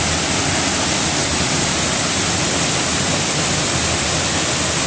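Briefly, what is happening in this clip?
Waterfall pouring into a rocky plunge pool.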